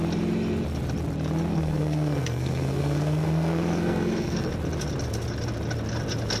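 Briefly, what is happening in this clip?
Race car engine pulling away and accelerating through the gears, its pitch climbing and dropping at each shift.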